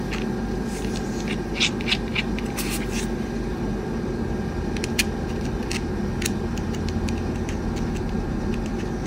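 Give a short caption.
Small screwdriver working the tiny screws of a Hubsan Zino Mini Pro drone battery's plastic shell.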